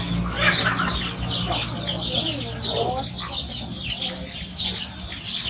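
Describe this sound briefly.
A busy, continuous chorus of many small birds chirping rapidly.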